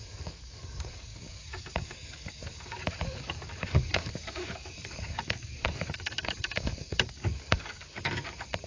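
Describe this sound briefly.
Plastic trim tool prying at a Cadillac STS lower dashboard trim panel: irregular plastic clicks, creaks and knocks as the panel's retaining clips are worked loose.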